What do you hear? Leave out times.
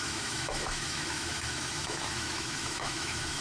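Kitchen tap running into a sink full of soapy water while plastic stacking cups are washed by hand.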